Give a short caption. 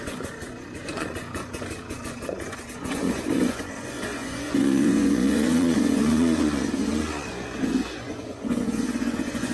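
Enduro motorcycle engine revving up and easing off again and again as the bike is ridden along a bumpy dirt trail, with the pitch swinging up and down through each surge.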